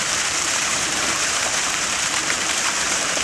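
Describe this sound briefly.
Fountain water jets splashing steadily: an even, high hissing rush of falling water, with a couple of faint low thuds.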